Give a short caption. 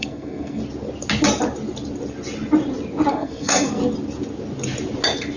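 Metal fork and spoon clicking and scraping against plastic takeout containers and dishes while eating.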